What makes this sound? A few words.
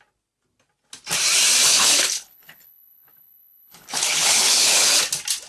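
drill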